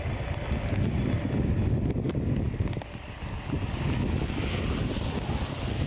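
Storm wind buffeting the microphone over the low rumble and hiss of a four-engine Airbus A380 taxiing on a wet runway. The wind eases briefly about two and a half seconds in.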